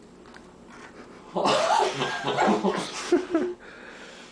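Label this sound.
laughter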